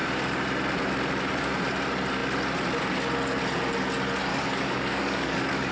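Farm tractor engine running steadily under load while pulling a hay baler.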